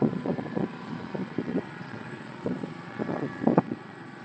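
Wind buffeting the microphone in irregular gusts over a faint steady whine from the RC model container ship's brushless outrunner motor. A single sharp click near the end.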